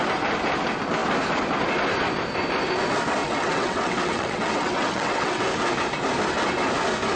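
A long train of empty steel coal hopper cars rolling past close by, its wheels clattering steadily over the rails.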